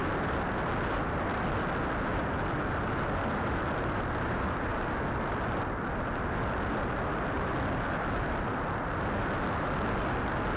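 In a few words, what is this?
model aircraft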